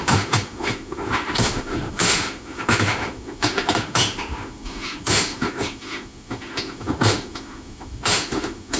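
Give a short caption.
A Norwegian Forest Cat's claws scratching a large cardboard box.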